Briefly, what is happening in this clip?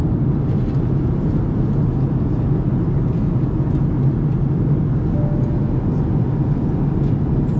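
Steady low rumble of an Airbus A330-900neo's economy cabin in cruise flight, airflow and engine noise holding an even level.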